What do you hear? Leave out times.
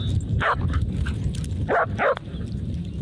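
A dog barking repeatedly.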